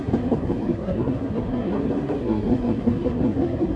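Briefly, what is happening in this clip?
Freight train tank cars rolling past steadily, steel wheels rumbling on the rails with a constant fine clatter.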